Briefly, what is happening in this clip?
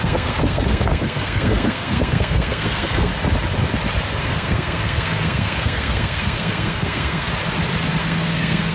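Motorboat under way at speed: a steady motor hum under the rush of churning wake water, with wind buffeting the microphone.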